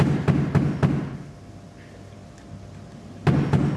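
Rapid knocking in two series of about four knocks a second, the second series starting after a pause of about two seconds.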